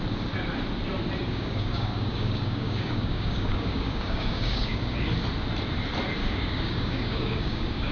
灣裡市場, Tainan City - market
market, Is preparing for rest